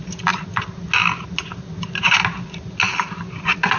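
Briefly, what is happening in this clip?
Butter knife scraping and clicking against a metal dumpling mold tray while steamed dumplings are pried out.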